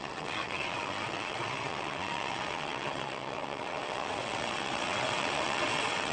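Automatic car wash machinery heard from inside the car: a steady mechanical rumble and hiss that steps up about half a second in and grows louder as the rotating cloth brushes and water spray reach the car.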